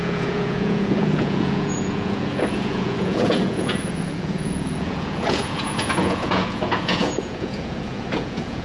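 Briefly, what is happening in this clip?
Jeep engine running at low speed on an off-road trail.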